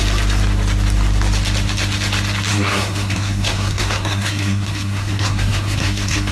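Feather SS AC kamisori razor blade scraping through lathered stubble: a quiet, dense run of fine crackles, over a steady low hum.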